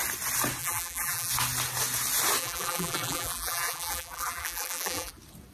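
Wrapping being torn and crinkled by hand as a small wrapped package is opened: scattered soft rustles, with one louder crackle near the end.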